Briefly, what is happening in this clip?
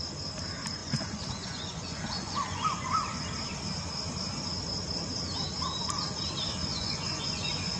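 Steady high-pitched chirring of insects.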